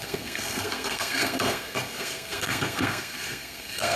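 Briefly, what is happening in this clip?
A cardboard package being opened by hand: scattered rustling and small scraping clicks.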